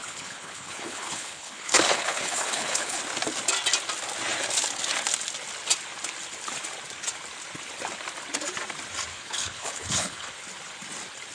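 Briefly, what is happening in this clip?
Water running through a metal high-banker sluice box.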